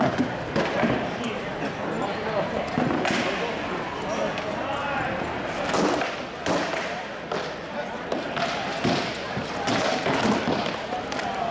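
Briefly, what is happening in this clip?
Irregular sharp blows of weapons striking shields and armor in armored sword-and-shield combat, echoing in a large hall, over a bed of background chatter.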